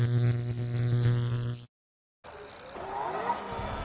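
A steady low droning tone plays for about two seconds and cuts off. After half a second of silence, a Sur Ron electric dirt bike's motor whines, rising in pitch as it accelerates, with low rumbling wind noise on the microphone.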